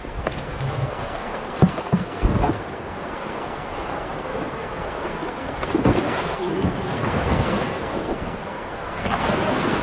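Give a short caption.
Water splashing and washing around a kayak on a shallow river, with wind buffeting the microphone.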